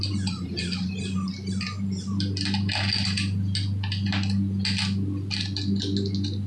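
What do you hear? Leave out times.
Light metallic clicks and jingles of a timing chain, the balance shaft chain of a GM 2.2 L Ecotec engine, being fed by hand over its sprockets.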